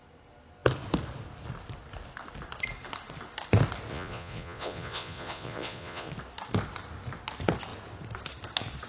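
Table tennis rally: the celluloid-type ball clicking sharply off paddles and the table in quick succession, starting about half a second in and running as a fast, irregular string of hits and bounces.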